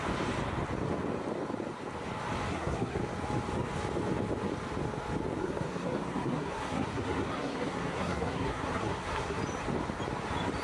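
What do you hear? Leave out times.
A crawler bulldozer working, its diesel engine running under load and its steel tracks clanking and squealing, with a steady whine throughout.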